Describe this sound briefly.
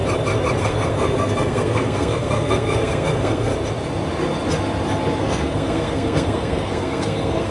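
Metal lathe running, its cutting tool scraping through a cast timing-gear blank with a steady squealing, under the running of other workshop machines.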